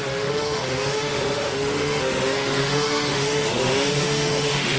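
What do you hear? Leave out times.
Motocross motorcycles skimming across open water at full throttle, their engines revving with the pitch repeatedly rising and falling, over a steady rushing hiss.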